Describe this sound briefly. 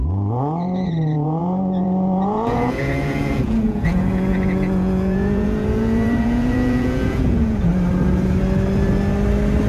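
Engine of a modified 400-horsepower Chevrolet Cobalt with a manual gearbox accelerating hard.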